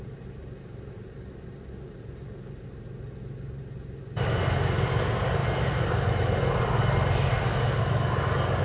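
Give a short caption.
Steady low engine drone with a constant hum.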